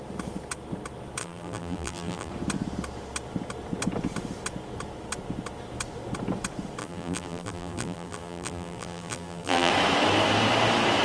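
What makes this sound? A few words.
turn signal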